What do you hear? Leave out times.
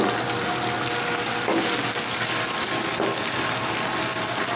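Sliced onions sizzling in hot ghee in an aluminium pot, frying toward light brown. A wooden spoon stirs them, knocking and scraping against the pot now and then.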